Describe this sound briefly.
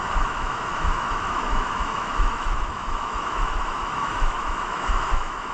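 River water rushing and splashing over boulders, a steady loud hiss, with irregular low thumps on the microphone.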